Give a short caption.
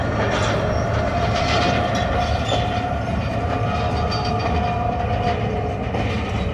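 Passenger train rolling along the track, its wheels and cars making a steady running noise with a thin, slightly wavering whine over it.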